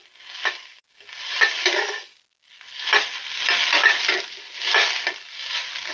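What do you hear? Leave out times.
Spatula stirring sliced onions sautéing in oil in a kadhai, with a light sizzle. The stirring comes in short bursts, with a few sharp clicks of the spatula against the pan.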